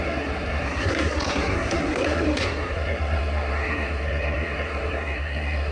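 Diesel-hauled passenger train running away over the pointwork, a steady low engine rumble under it. About half a second in comes a quick run of five sharp clacks, wheels striking rail joints and switch frogs.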